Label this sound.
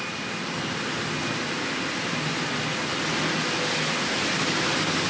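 sea water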